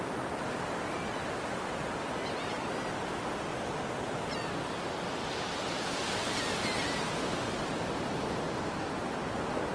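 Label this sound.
ocean waves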